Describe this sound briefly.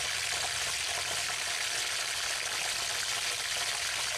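Giant spiders deep-frying in hot oil in a metal wok, a steady sizzle, with metal tongs stirring them through the oil.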